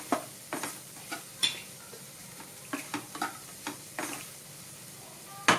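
Wooden spatula stirring and scraping chopped vegetables in a non-stick kadai over a steady frying sizzle, in short strokes about every half second. Near the end comes a quick cluster of three or four louder knocks.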